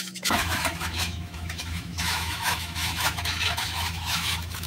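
Surform rasp shaving the foam of a boar taxidermy form in quick rhythmic strokes that stop about half a second in; after that, faint irregular scratching and handling of the foam piece over a low steady hum.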